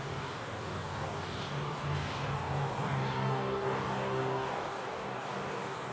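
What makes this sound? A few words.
vehicle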